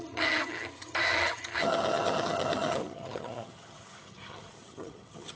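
Janome sewing machine stitching in short start-stop runs with a whining motor while backstitching, stopping about two and a half seconds in. The fabric then rustles as it is pulled away from the presser foot, with a couple of sharp clicks near the end.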